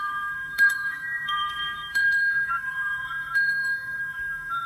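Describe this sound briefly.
Metal tube wind chimes ringing, the striker hitting the tubes at irregular moments so their clear tones overlap and fade slowly.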